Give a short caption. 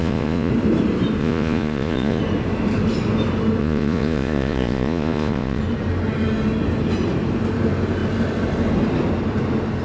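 Double-stack intermodal freight cars rolling past: a steady rumble of steel wheels on rail, with scattered clicks over the rail joints.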